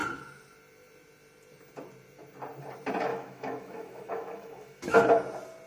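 Front-loading washing machine running an empty cleaning cycle: the drum turns with irregular clunks and knocks, the loudest right at the start and again about five seconds in, over a faint steady hum.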